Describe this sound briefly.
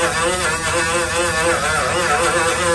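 Small corded rotary tool spinning a polishing wheel against aluminium skin, polishing out deburring scratches. It makes a high buzzing whine that wavers in pitch as the wheel is pressed and moved.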